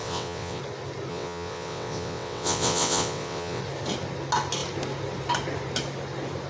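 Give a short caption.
Steel ladle clinking and scraping against an aluminium pot while mixing cooked biryani rice. The clinks are scattered and sharp.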